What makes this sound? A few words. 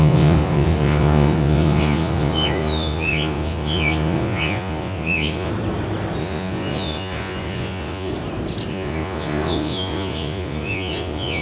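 birds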